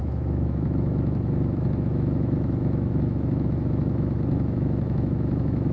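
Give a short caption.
City bus engine heard from inside the cabin.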